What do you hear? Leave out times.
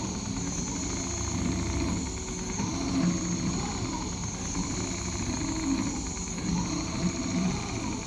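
Large-format CNC sewing machine stitching a zigzag seam through heavy material, its needle running steadily. A constant high whine sits over lower drive-motor tones that rise and fall in pitch again and again as the sewing head moves back and forth across the frame.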